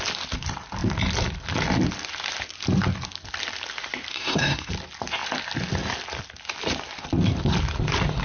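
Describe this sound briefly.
Thick slime mixed with clay being squeezed, stretched and kneaded by hand: a continuous irregular crackling, with several louder pops scattered through.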